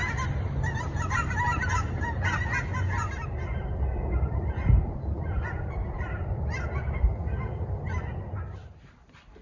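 A flock of geese flying overhead, honking over and over in a dense chorus. The calls thin out after a few seconds and stop about a second before the end.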